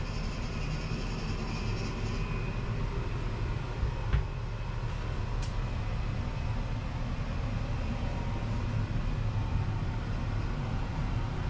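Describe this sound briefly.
Steady low machine hum heard inside an enclosed gondola of La Grande Roue de Montréal Ferris wheel as it turns.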